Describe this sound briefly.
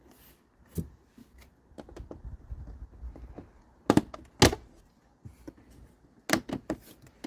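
Hard plastic dashboard side trim on a BMW F30 being pried off by hand and with a plastic card.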